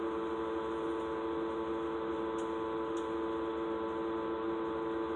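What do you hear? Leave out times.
Cummins ISL diesel engine of a 2007 Gillig Low Floor transit bus, heard from inside the passenger cabin: a steady, unchanging tonal drone that holds one pitch throughout. It is the engine's funky sound, the sign of a fault that needed repair.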